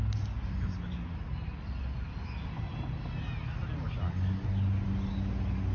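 A volleyball struck once with a sharp slap about a third of a second in, over a steady low hum that grows a little stronger near the end.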